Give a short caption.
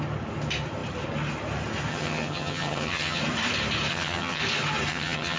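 Cut potato strips being mixed by hand in a wet flour batter in a steel bowl, squishing and rustling.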